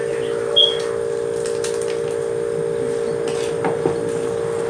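Wooden spoon stirring a simmering pot of seafood soup, giving a few faint knocks, over a steady hum. A brief high-pitched chirp comes about a second in.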